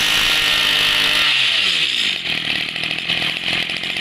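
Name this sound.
brush cutter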